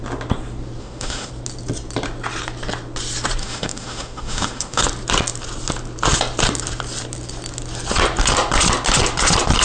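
Tarot deck being shuffled by hand: scattered card clicks at first, then a fast run of louder snapping clicks near the end.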